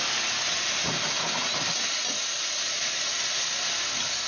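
Water hissing and sizzling in a hot stainless steel pan of diced onion and carrot, just poured in to deglaze it, as the vegetables are stirred. The steady hiss is the water boiling off.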